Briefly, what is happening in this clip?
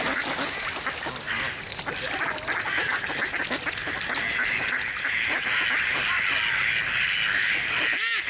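A flock of mallards quacking and chattering without a break.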